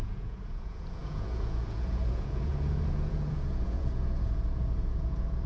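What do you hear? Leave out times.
A car being driven: steady low rumble of the engine and tyres on the road.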